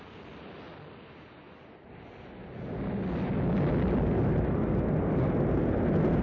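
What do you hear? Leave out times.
Rocket launch.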